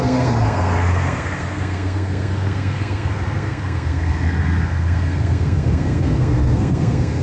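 A motor vehicle's steady low engine drone, with a wider swell of road noise that is loudest at the start and eases about half a second in.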